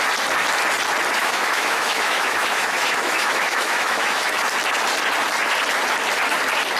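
Audience applauding steadily: dense, sustained clapping from a crowd.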